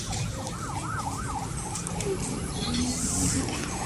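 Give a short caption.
A siren yelping.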